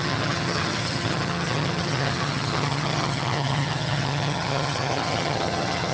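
International 1486 hot stock pulling tractor's turbocharged diesel engine running flat out under load as it drags the weight-transfer sled. It is a loud, steady drone, and its pitch sags slightly near the end.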